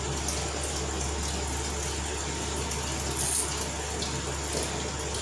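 A steady low hum runs throughout, with faint short squeaks and scratches of a marker writing numbers on a whiteboard.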